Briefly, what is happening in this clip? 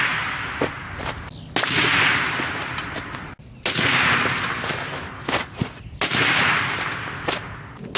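Suppressed .308 Winchester bolt-action rifle shots.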